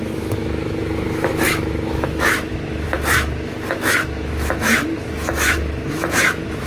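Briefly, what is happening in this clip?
Kitchen knife slicing a white radish thinly on a bamboo cutting board.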